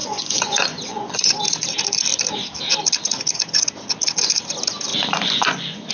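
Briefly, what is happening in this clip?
Rusty motorcycle engine parts being washed by hand in a tub of soapy water: scrubbing, splashing and dripping water with small knocks of metal on metal.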